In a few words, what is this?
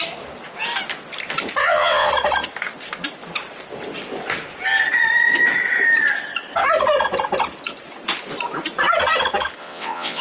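turkey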